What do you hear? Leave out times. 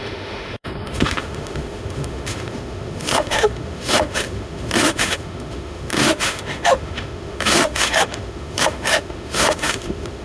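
Knife cutting fresh vegetables such as leeks.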